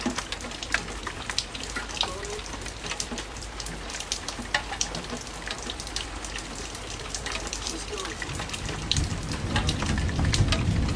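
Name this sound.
rain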